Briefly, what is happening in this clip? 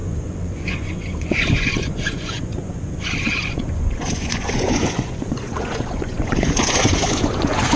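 Wind rumbling on the microphone, with scattered clicks and scrapes from handling a spinning rod and reel.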